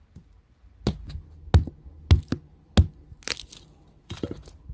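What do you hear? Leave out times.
Dry sticks cracking sharply as they are broken by gloved hands for firewood.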